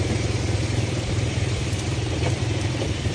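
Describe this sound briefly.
ATV (quad bike) engine running steadily at low trail speed, a constant low-pitched drone.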